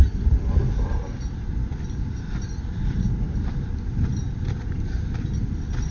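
Hiker's footsteps crunching on a rocky trail, with a bear bell jingling faintly over them, under a steady rumble of wind on the camera microphone.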